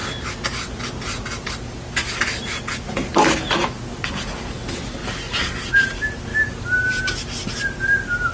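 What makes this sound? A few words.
whistling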